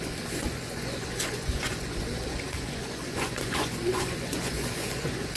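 A few irregular, sharp clicks and knocks against a faint outdoor background. The loudest come about half a second in, near the three-second mark and near the end.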